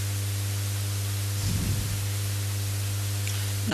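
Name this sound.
electrical hum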